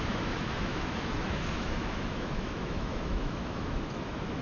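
Steady rush of a fast-flowing mountain creek.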